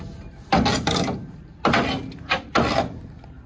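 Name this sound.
shovel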